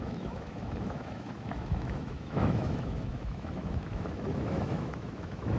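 Steady rain falling, with low rumbling surges about two and a half seconds in and again near the end.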